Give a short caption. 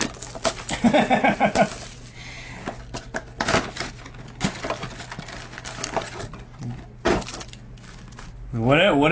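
Trading-card pack wrappers crinkling and tearing open, with cards handled and set down in stacks, in irregular crackles and clicks.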